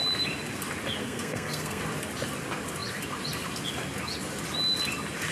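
A small bird chirping in the background: short high chirps repeating every half second to a second, with a brief held whistle-like note twice, over steady outdoor hiss.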